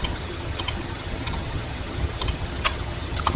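A handful of separate clicks from computer keyboard keys and mouse buttons, spaced unevenly, over a faint steady low hum.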